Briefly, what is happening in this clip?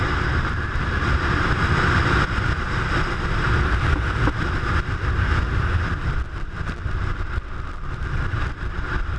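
BMW R1200GS Adventure's boxer-twin engine running under way, heavily overlaid by wind rumble on the microphone.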